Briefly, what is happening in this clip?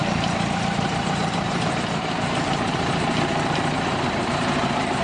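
Jansen BX-62RS tractor-driven wood chipper and the tractor engine powering it, running steadily with a constant low hum.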